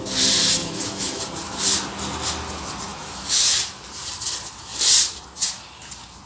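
Brush strokes swishing across wet watercolour paper, about five short strokes a second or so apart.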